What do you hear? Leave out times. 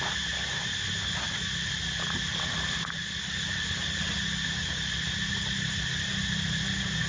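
Steady high-pitched drone of forest insects in several pitches at once, over a low rumble.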